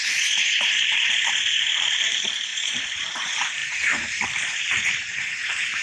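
A steady, high-pitched chorus of insects droning, with faint scattered ticks and taps close by.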